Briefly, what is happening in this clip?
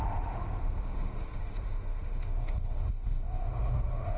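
Corvette Z06's V8 running hard, a constant low rumble heard from inside the cabin, while the tyres squeal as the car drifts.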